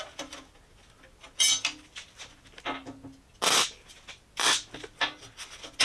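Small pieces of steel angle clanking as they are handled and set down: a series of sharp metal knocks and clicks, four of them loud, some leaving a short ring.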